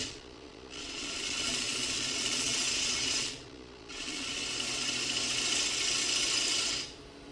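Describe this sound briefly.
Bowl gouge cutting a spinning walnut bowl blank on a Powermatic wood lathe.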